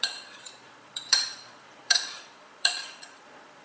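Metal fork clinking against a small ceramic bowl as dressing is spooned out of it: about six sharp clinks under a second apart, each ringing briefly.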